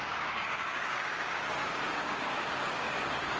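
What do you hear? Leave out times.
A line of farm tractors driving past one after another, their diesel engines running steadily with an even hiss of tyres on a wet road.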